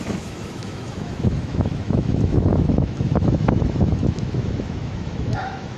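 Wind buffeting a phone microphone: an irregular low rumble that swells about one and a half seconds in and eases off near the end.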